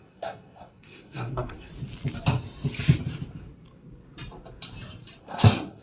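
A screwdriver and hands working on a laminator's plastic end cover, with irregular clicks, knocks and scrapes, louder near the end.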